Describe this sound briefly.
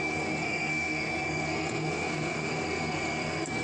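PP straw extrusion line running.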